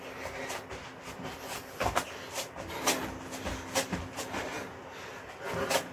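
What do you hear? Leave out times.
Burpees on a foam exercise mat.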